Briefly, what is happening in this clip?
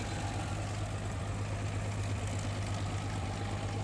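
A de Havilland Dragon Rapide biplane's two six-cylinder piston engines running as it taxis past, a steady low drone.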